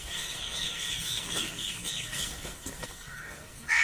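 A bird chirping in a fast run of short, high, repeated notes, about five a second, that stops a little past halfway. A louder, harsher call comes at the very end.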